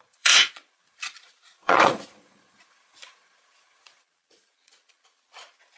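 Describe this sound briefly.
Bosch PWS 850-125 angle grinder being taken apart by hand: irregular clicks, knocks and rattles of its plastic housing and metal motor parts, with quiet gaps between.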